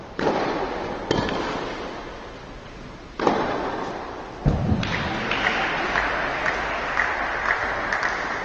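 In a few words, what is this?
tennis rally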